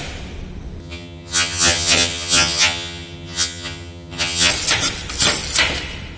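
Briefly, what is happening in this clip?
Wind-up plastic acrobat toy flipping over and over on a tabletop: its clockwork and plastic hands and feet rattle out quick runs of clicks and clatter, broken by short pauses.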